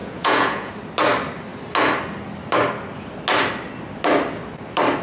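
Rubber mallet giving a Twin Disc MG509 marine gearbox's flange plate light taps ('love taps') to seat it on the housing: eight even blows about three-quarters of a second apart.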